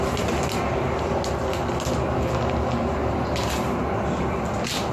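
Steady room hum with scattered light clicks and knocks as things are handled on a counter, and one sharp click, the loudest sound, near the end.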